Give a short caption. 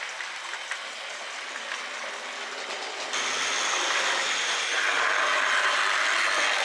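OO gauge model train running past close by: a steady whirr and rattle of motor and wheels on the track.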